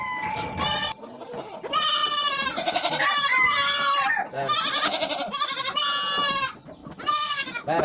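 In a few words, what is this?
goats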